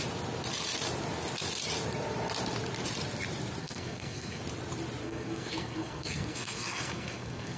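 A fire of burning dry coconut shells, crackling faintly with a handful of sharp, irregular pops.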